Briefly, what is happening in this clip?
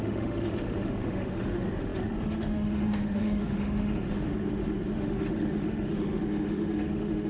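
Goggomobil's small air-cooled two-stroke twin engine running while the car drives.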